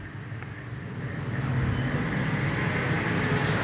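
A steady low rumbling noise that grows gradually louder, of the kind a road vehicle makes as it approaches.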